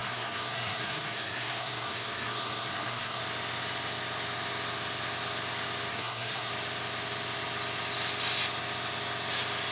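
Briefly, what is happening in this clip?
CNC plasma table's torch cutting steel plate: a steady hiss of the plasma arc and air over a constant machine hum.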